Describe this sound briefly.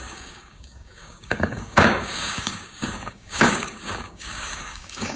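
Hands squishing and kneading a large mass of soft pink and yellow slime, which crackles and pops. It starts as a few slow squishes with sharp pops.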